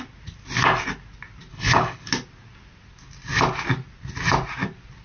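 Chef's knife chopping a red kapya pepper into small cubes on a wooden cutting board: separate sharp knocks of the blade on the wood, roughly one a second, with a short pause in the middle.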